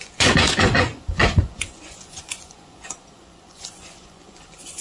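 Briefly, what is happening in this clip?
Scattered small metal clicks and scrapes of pliers gripping and turning a bent brass fitting in a metal carburetor adapter.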